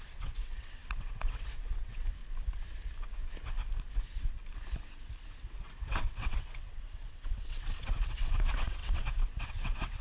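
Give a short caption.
Mountain bike riding over a bumpy dirt trail: irregular knocks and rattles from the bike at each bump over a steady low rumble, with louder clusters of knocks several times.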